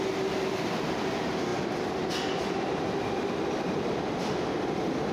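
New York City subway train of stainless-steel cars running past the platform: a steady rumble of wheels on rail, with two brief sharp metallic sounds about two and four seconds in.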